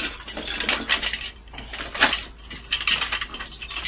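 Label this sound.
welding cables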